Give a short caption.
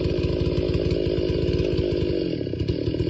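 Ported Stihl 066 chainsaw running steadily at high revs.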